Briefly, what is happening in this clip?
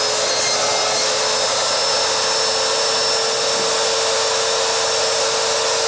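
Electric compound miter saw running at full speed, its blade cutting a red bell pepper and the wooden stick it is skewered on. The motor holds one steady whine.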